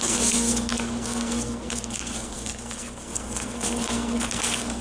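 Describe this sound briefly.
A sheet of lined notebook paper being folded by hand: irregular rustling and crinkling, with sharper swishes as folds are pressed flat. A steady low hum runs underneath.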